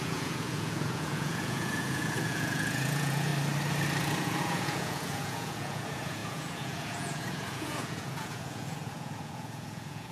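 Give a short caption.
A passing engine.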